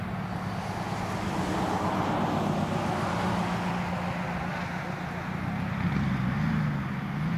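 A motor vehicle going by: a steady rushing noise with a low engine hum that grows louder through the middle and fades near the end.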